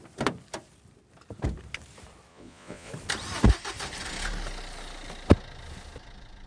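Car doors thudding shut and a car engine starting, with several thuds and a sharp knock about five and a half seconds in. Near the end the sound drops to a faint steady hum.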